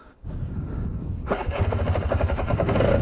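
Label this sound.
ATV engine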